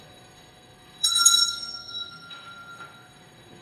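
Small metal altar bell struck once, with a bright ringing tone that fades over about two seconds, followed by two faint knocks.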